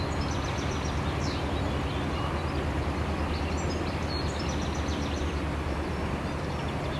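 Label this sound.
ship engine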